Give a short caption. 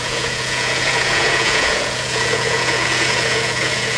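Fire hose nozzle shooting a pressurised jet of water, a loud steady hiss of spray, with the steady hum of an engine-driven pump underneath.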